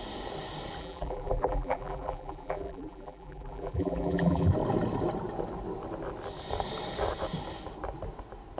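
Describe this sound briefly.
Scuba diver breathing through a regulator: each breath is a short high hiss as the demand valve opens on the inhale.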